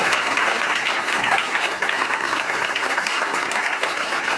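A small audience applauding steadily, many hands clapping at once, to welcome a speaker to the stage.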